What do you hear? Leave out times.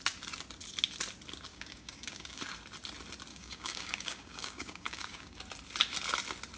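Foil wrapper of a Chronicles football trading-card pack being crinkled and torn open by hand.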